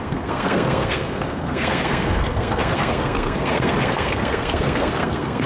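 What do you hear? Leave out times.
Sea water sloshing and splashing against a fishing kayak in uneven surges, with wind noise on the microphone.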